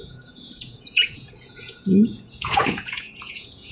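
Otter giving two short, high chirps, then splashing and sloshing water as it climbs into a plastic basin of water near the end.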